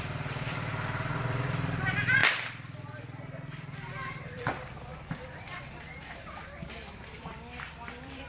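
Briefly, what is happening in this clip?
Firecrackers going off.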